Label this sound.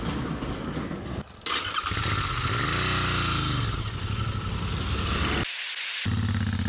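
motorcycle engine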